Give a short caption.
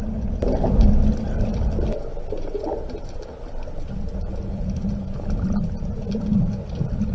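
Underwater noise picked up by a diver's camera while swimming: a muffled low rumble of moving water.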